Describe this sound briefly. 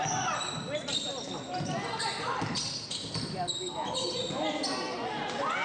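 A basketball bouncing on a hardwood gym court during play, mixed with voices calling out across the court, all echoing in a large hall.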